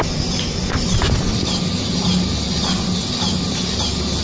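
LEGO SPIKE Essential earthquake-simulator rig running: a steady high rattling hiss from the motor-driven shaking platform, with a few sharp knocks, the loudest right at the start. The hiss stops near the end.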